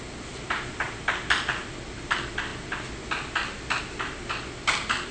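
Chalk writing on a blackboard: an irregular run of short, sharp chalk strokes and taps, starting about half a second in, over a steady low room hum.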